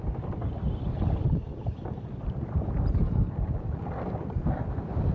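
Wind buffeting the microphone: a loud, uneven low rumble that flutters throughout.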